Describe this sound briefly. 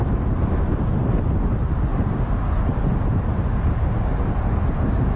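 Steady wind and road noise on a road bicycle riding at speed, with car traffic running alongside.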